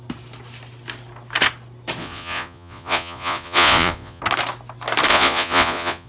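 A sheet of paper being unfolded and handled, rustling and crinkling in a series of short bursts, the loudest a little over three and a half seconds in.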